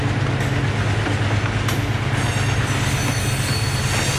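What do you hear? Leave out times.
Freight train's covered hopper cars rolling past on a curve: a steady heavy rumble of wheels on rail.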